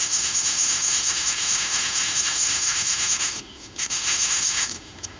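A metal sewing-machine tension disc rubbed rapidly back and forth on 360-grit metal sandpaper laid flat, to sand rust and corrosion off its pressing face. A long run of fast strokes, a brief pause, then about another second of sanding that stops about five seconds in.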